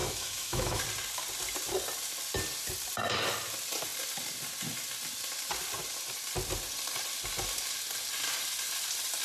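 Skirt steak searing in oil in a hot stainless steel pan: a steady sizzle. Several dull knocks and one brief, louder scrape about three seconds in stand out above it.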